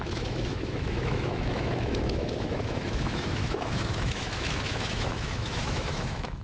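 Snowmobile on the move, a steady engine rumble mixed with wind buffeting the microphone, that falls away sharply near the end.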